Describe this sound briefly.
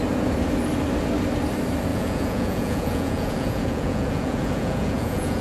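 A bus's engine and road noise heard from inside the driver's cab while the bus drives along a highway: a steady drone with no letup.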